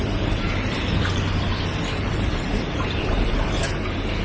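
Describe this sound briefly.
Water running and trickling steadily, over a constant low hum.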